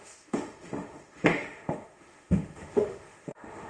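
Footsteps on a hard floor, a sharp knock about twice a second as someone walks briskly. Near the end they give way suddenly to a steady rush of outdoor air noise.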